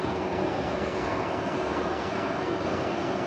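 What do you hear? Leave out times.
Airbus A320-200's twin jet engines at takeoff thrust as the airliner accelerates along the runway, heard from across the airfield: a loud, steady rushing noise with a faint high whine.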